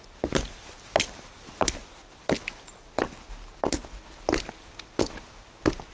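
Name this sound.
footsteps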